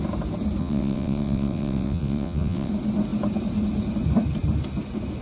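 Prusa MK3S 3D printer at work mid-print: the stepper motors hum in a low steady tone with brief breaks as the print head moves, over the steady rush of its cooling fans.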